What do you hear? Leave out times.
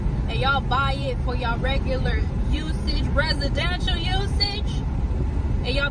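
A woman talking inside a moving car over the steady low rumble of road and wind noise in the cabin.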